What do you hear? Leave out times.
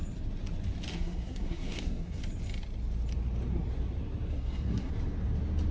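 Inside a moving bus: steady engine and road rumble.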